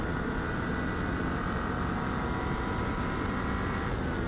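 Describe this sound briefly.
2011 BMW 135i's turbocharged 3.0-litre inline-six driven hard on a track lap, over wind and tyre noise.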